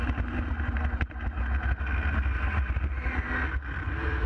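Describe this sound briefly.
Onboard sound of a small electric race kart at speed: the motor and drivetrain whine rises and falls in pitch as it speeds up and slows for the corners, over a heavy rumble of wind and vibration on the microphone.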